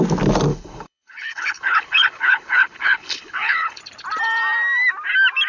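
A loud burst of rough noise and thumps that cuts off abruptly, then a quick run of short, pitched bird calls, about four a second, ending in a few longer calls.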